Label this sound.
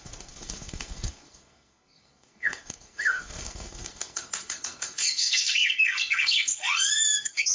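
cardinal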